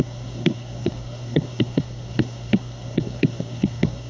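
About a dozen sharp, uneven clicks of a stylus tapping down on a drawing tablet as handwritten strokes are made, over a steady electrical mains hum.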